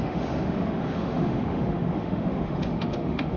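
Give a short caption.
Steady road and engine noise inside a moving car's cabin.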